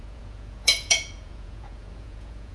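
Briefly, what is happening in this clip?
A spoon clinking against a glass jar and a stainless-steel mixing bowl as applesauce is spooned out.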